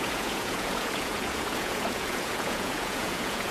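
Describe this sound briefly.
Steady rushing noise like running water, with faint bird-like chirps in short runs at a few points.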